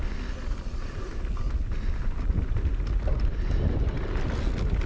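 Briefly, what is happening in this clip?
Wind buffeting the microphone over the rolling noise of an Ibis Oso electric mountain bike's knobby tyres on a dirt and grass trail at speed, with short rattles and clicks from bumps. The noise is steady throughout.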